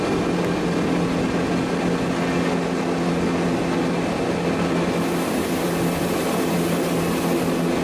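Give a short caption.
Electric rack railway train of the Montreux–Glion–Rochers-de-Naye line running.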